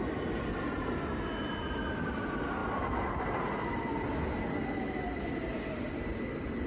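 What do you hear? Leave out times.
London Underground Victoria Line 2009 Stock train braking into the platform: rumble with the falling whine of its traction motors as it slows.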